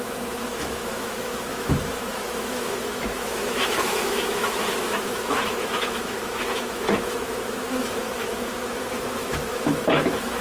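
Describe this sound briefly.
Swarm of honey bees buzzing steadily around a hive box.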